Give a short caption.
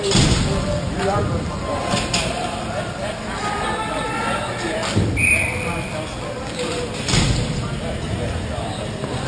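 Hockey game sounds in a rink: players' distant shouts and calls.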